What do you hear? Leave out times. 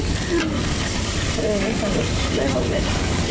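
Striped bass fillets searing and sizzling on the very hot grate of a gas grill, a steady hiss.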